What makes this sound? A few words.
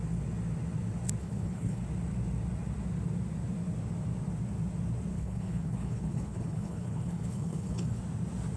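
rumble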